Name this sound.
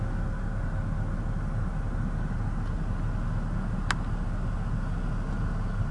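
car engine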